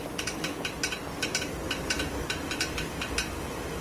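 Dripless caulking gun being squeezed to push caulk out of the tube: faint, repeated clicking from its handle and plunger mechanism, a few clicks a second at uneven spacing.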